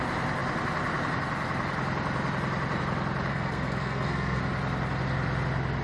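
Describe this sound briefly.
A tractor engine idling steadily.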